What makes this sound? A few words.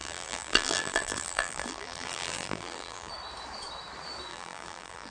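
bottle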